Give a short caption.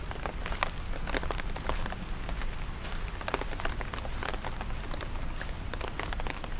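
Rain falling, heard as many sharp, irregular drop ticks over a steady hiss.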